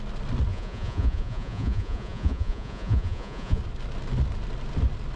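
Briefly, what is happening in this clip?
Heavy rain drumming on a car's roof and windshield, heard from inside the cabin: a dense, steady patter with frequent low thuds from heavier drops.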